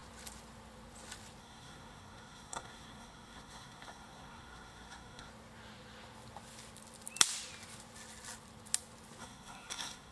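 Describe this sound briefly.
Small dry branches and twigs clicking, knocking and snapping as they are pushed and wedged into a wooden pole shelter frame. There are scattered sharp cracks.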